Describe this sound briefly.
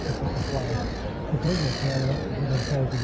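Passers-by talking in a busy outdoor crowd, with several short, harsh high calls of a bird cawing over the voices.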